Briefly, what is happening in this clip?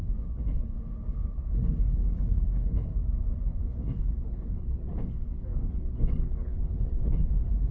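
Inside the motor car of a JR 189 series EMU: the MT54 DC traction motors and gears whine at speed, over a steady rumble of wheels on rail with irregular clacks.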